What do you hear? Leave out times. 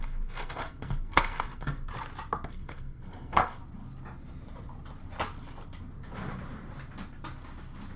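Hands unwrapping and opening a cardboard hockey card hobby box: plastic wrap crinkling and tearing and cardboard flaps handled. There are two sharp snaps.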